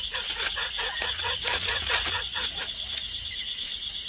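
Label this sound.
insects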